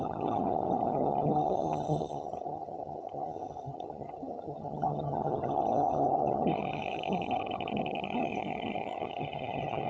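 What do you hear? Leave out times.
Underwater sound of scuba divers breathing through their regulators.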